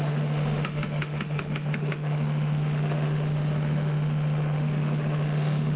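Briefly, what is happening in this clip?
Electric mixer motor running steadily with a low hum, whipping a large pot of mayonnaise.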